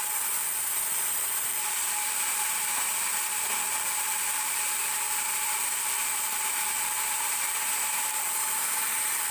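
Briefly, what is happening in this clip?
Large vertical band saw running steadily with a constant high whine, its blade ripping thick timber planks as they are fed through.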